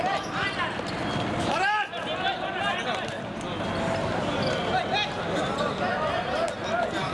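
Men shouting and calling out on the pitch, with the thuds of a football being kicked and bouncing on the hard court. One louder shout comes about one and a half seconds in.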